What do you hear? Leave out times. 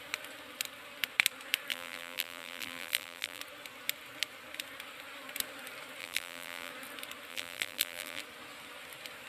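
A colony of wild honey bees buzzing steadily around their nest as it is being smoked, with frequent sharp clicks over the hum.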